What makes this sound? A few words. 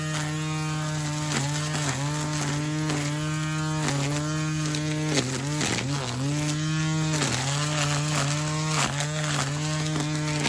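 string trimmer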